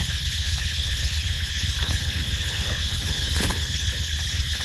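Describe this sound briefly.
Steady outdoor chorus of insects, a constant high buzzing hum, over a low rumble, with a couple of faint clicks.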